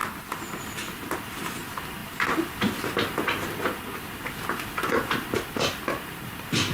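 A cat clawing, biting and kicking at a plush fish toy on carpet: faint, irregular scratching and rustling of claws and teeth on fabric, sparse at first and busier from about two seconds in.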